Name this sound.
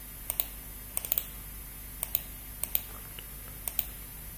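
computer keyboard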